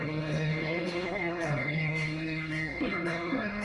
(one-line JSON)
{"title": "Taipei City Hakka Cultural Park - walk in the Park", "date": "2013-10-20 15:30:00", "description": "Hakka Culture Festival, Binaural recordings, Sony PCM D50 + Soundman OKM II", "latitude": "25.02", "longitude": "121.52", "altitude": "12", "timezone": "Asia/Taipei"}